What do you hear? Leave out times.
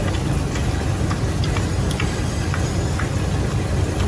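A mini pig and a mara chewing chopped cabbage leaves, apple and pumpkin: irregular crisp crunches over a steady low rumble.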